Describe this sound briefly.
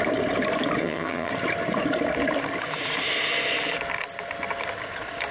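Scuba regulator breathing heard underwater through the camera housing: a short hiss on each inhale.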